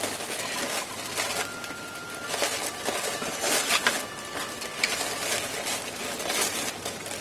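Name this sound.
deco mesh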